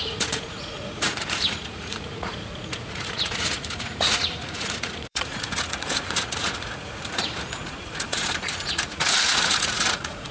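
Aluminium foil crackling and rustling under hands that break and press a chunk of honeycomb on it, with a louder burst of crinkling about nine and a half seconds in. A bird chirps briefly near the start.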